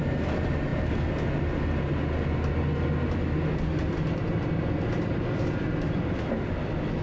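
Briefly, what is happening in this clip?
Scania L94UB bus's diesel engine and ZF automatic gearbox heard from inside the saloon while under way, over road noise and small interior rattles.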